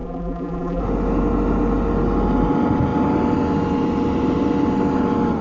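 Diesel engine of a Caterpillar wheel loader running, steady and loud, with a steady whine over it that drops in pitch just before the end as the engine slows.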